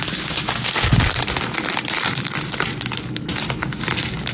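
Crinkling of thin plastic bags of diamond painting drills as a strip of them is handled, with a soft low thump about a second in.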